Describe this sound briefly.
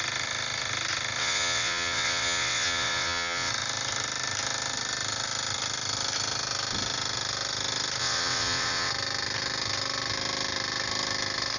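Mamod live-steam model steam roller running on the spot and driving a Mamod toy workshop through its lineshaft: a steady mechanical whirring of the small steam engine, belts and pulleys, with light clicks scattered through it.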